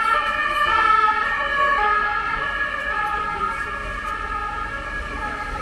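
An emergency vehicle siren sounding steadily over the low rumble of road traffic, its tones shifting a little in pitch.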